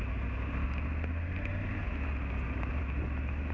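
Triumph Tiger 850 Sport's 888 cc inline-three engine running as the motorcycle pulls away at low speed. A steady hiss of wind and wet road rides over the deep engine thrum.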